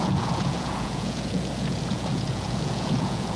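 Steady low rumbling background noise with a faint low hum underneath and no distinct sounds standing out.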